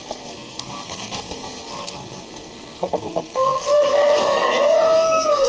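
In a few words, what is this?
rooster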